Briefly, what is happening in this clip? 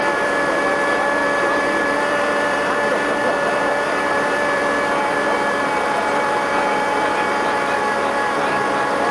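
An engine-driven machine, most likely the bungee crane's engine and winch, running steadily: a constant drone with several high, unwavering whining tones over it.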